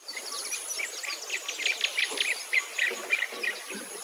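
Small birds chirping in quick, repeated short notes over a steady high-pitched insect drone.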